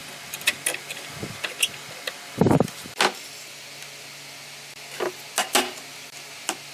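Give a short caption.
Handheld electric circular saw cutting through a wooden panel.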